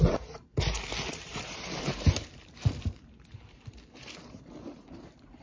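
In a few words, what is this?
plastic packaging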